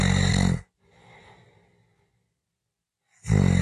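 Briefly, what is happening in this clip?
Snoring in a slow, even rhythm.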